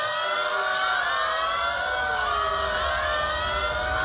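Several overlapping siren-like tones wavering slowly up and down in pitch over a low steady rumble, with no beat or vocals.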